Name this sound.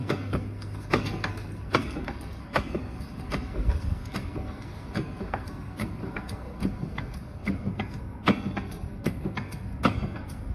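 pulley puller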